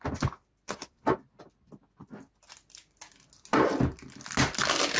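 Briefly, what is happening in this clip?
Clear plastic shrink-wrap film crinkling as it is torn and peeled off a plastic component box: a short stretch.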